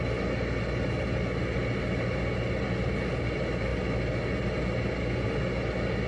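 Steady low hum and hiss of room background noise, with no distinct events.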